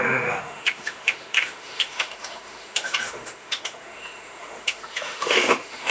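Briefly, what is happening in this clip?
Close-up eating sounds of people eating rice and fish by hand: frequent short mouth clicks and smacks of chewing.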